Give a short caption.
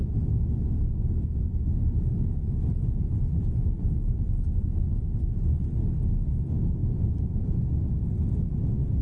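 Cabin noise of an Airbus A330 airliner during takeoff: the jet engines at high power under a loud, steady, deep rumble.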